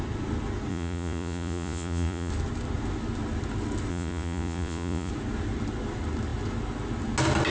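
Steady low rumble in the background, then near the end a pot is set down on a glass cooktop: a knock followed by a short metallic clink.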